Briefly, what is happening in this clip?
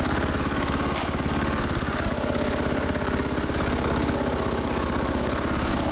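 MTD White LT11 ride-on mower's petrol engine, freshly started, running steadily at an even speed.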